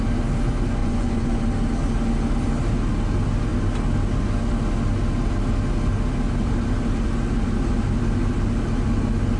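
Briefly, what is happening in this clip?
A heavy engine running steadily with a low drone.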